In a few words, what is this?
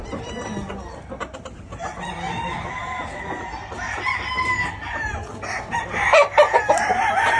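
rooster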